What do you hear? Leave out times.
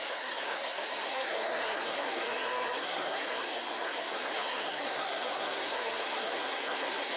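Freight cars of a CSX empty trash train rolling steadily past close by: loud, continuous wheel-on-rail noise and car rattle with no letup.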